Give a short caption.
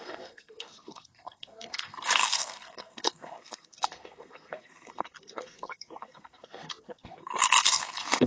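Close-up eating sounds of fried samosa rolls being bitten and chewed.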